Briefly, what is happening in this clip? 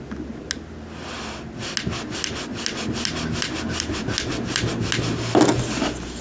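A new razor blade pulled from its paper wrapper.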